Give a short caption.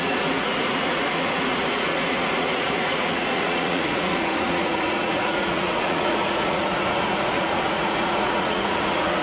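Tupolev Tu-134B-3's rear-mounted Soloviev D-30 turbofans running on the ground, heard from the cabin as a steady rushing hiss with a thin high whine.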